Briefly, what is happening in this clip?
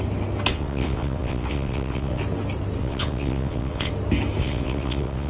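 Close-up eating sounds of a person chewing mouthfuls of rice and mutter paneer curry eaten by hand. Sharp, wet mouth clicks and smacks come at irregular intervals.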